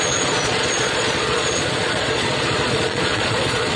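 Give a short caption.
Homemade bandsaw sawmill with its gas engine running and its band blade cutting through a pine log, a steady mechanical whir; the blade is dull and rusty but still cuts.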